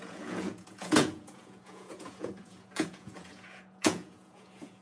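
Cardboard box being opened by hand: scissors working through packing tape and the flaps rustling and pulled open, with three sharp clicks spread across the few seconds.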